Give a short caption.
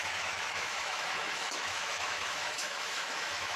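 Chech bhaji greens sizzling in a hot kadhai as they are turned with a metal spatula, a steady hiss with a few sharp clicks of the spatula against the pan.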